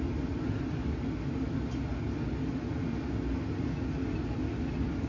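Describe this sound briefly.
Fume hood ventilation running steadily: an even, low rush of moving air with no distinct events.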